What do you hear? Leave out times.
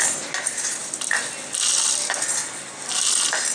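Wooden spatula stirring and scraping dry-roasted whole spices (coriander seeds, dried red chilies, poppy seeds) against a metal kadai, the seeds rattling on the metal.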